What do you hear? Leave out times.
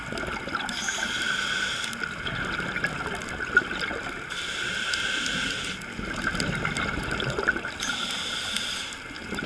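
Scuba diver breathing through a regulator underwater, picked up through the GoPro's housing.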